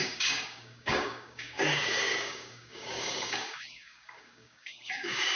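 A man's heavy breathing, a run of forceful breaths in and out with the effort of a set of seated dumbbell lateral raises. There is a sharp click about a second in.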